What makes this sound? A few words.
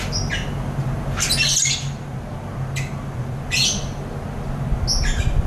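lovebird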